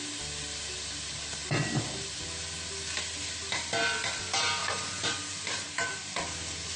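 Diced bacon sizzling in a hot stainless steel pot while a plastic spatula stirs it, scraping and knocking against the pot. There is one scrape about one and a half seconds in, then a quick run of knocks and scrapes about twice a second.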